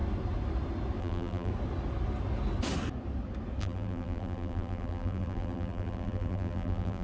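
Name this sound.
shooting range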